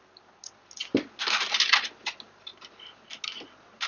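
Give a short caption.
Plastic cable ties being fed and pulled tight around a kart engine's wiring harness: short bouts of quick ratcheting clicks and rustling handling noise, with quiet gaps between.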